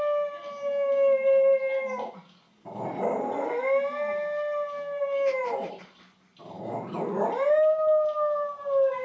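Jack Russell Terrier howling: three long howls, each rising into a held, steady note and dropping off at its end. The first howl is already under way, and the second and third start at about three and a half and seven seconds in.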